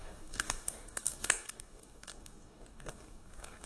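Jackfruit rind cracking and tearing as gloved hands pry the fruit apart along a knife cut: a scatter of small crackles and snaps, most of them in the first half.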